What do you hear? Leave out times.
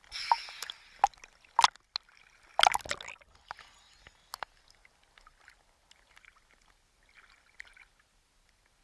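Underwater sound picked up by a submerged camera: scattered sharp clicks and crackles, with a few short bursts of bubbling, gurgling water.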